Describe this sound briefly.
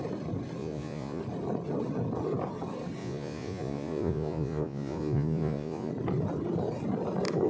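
Steady rumble of a moving motorcycle, with wind and engine noise on a handheld phone's microphone.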